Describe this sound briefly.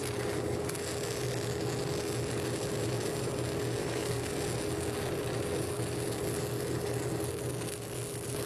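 Stick-welding arc of a 1/8-inch 6010 electrode at 90 amps burning steadily while running a root repair pass, with a steady hum underneath.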